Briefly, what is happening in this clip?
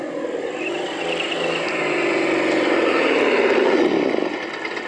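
Simulated engine sound from a SENSE Innovations ESS-One+ sound module in an Axial SCX10 RC crawler, revving up and down with the throttle as the truck drives.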